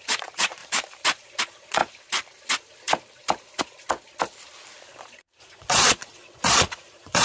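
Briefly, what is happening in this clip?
A heavy machete-style knife chops through a fresh bamboo shoot onto a wooden board.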